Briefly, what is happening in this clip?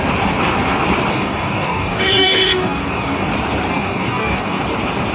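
Steady engine and road noise inside the cabin of a moving MSRTC Ashok Leyland ordinary bus.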